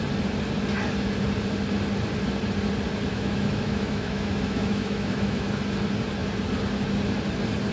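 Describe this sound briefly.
Steady machine hum with a low drone and a fainter higher tone over even hiss, broken only by a couple of faint clicks.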